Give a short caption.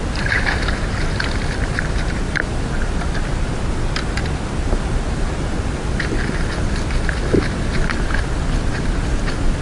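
Irregular small water splashes and sharp wet clicks as a hooked bream thrashes at the surface beside a kayak and is scooped up in a landing net.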